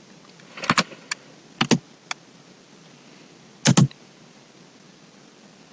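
Short clicks from a computer, mostly in pairs: one pair about half a second in, another about one and a half seconds in and a louder one about three and a half seconds in, with fainter single ticks between. Otherwise near silence.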